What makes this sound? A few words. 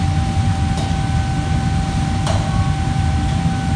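kitchen machinery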